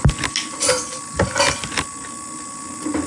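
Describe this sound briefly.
Plastic fork clicking and scraping against a plate while twirling noodles.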